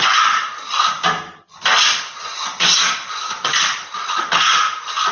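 Homemade 8-inch wooden hand plane shaving a wooden block in quick repeated strokes, about one a second, each a scraping hiss. The plane is cutting well and taking off long shavings.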